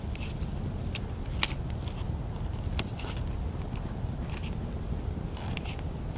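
A knife works cooked squirrel meat off the bone on a sheet of birch bark beside a burning wood fire: scattered small clicks and crackles over a low steady rumble, with one sharper click about one and a half seconds in.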